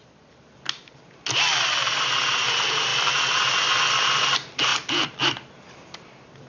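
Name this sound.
drill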